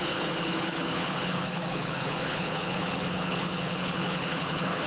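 Class 43 HST power car heard from inside its driving cab while running under power: a steady diesel drone with the rush of the moving train.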